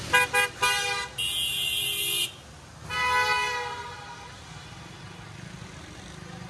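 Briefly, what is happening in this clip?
Vehicle horns honking in a convoy moving through busy street traffic.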